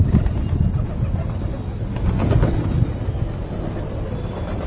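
A flock of domestic pigeons cooing, with a flurry of wing flaps that is loudest in the first half-second and then eases off.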